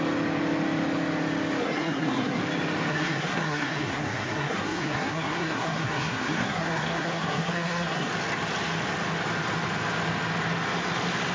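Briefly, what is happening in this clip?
Diesel engines of several classic earthmoving machines, motor scrapers and crawler bulldozers, running together under work as one steady, heavy engine noise.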